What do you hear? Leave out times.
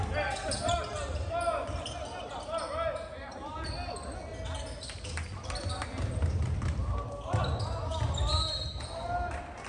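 A basketball being dribbled on a hardwood gym floor, with repeated sharp bounces ringing in the large hall. Voices of players and spectators carry through the gym.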